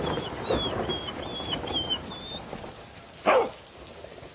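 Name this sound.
thunderstorm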